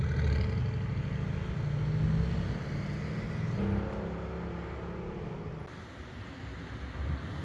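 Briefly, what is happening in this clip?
Tuned Mercedes-AMG GT R's twin-turbo V8 accelerating hard, its note rising.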